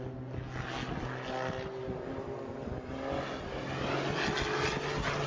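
Small propeller plane's engine droning steadily as the plane spins down trailing smoke, growing gradually louder.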